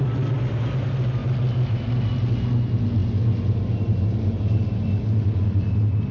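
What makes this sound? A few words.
propeller aircraft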